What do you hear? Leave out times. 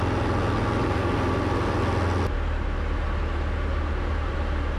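Diamond DA20 light aircraft's piston engine and propeller droning steadily, heard inside the cockpit.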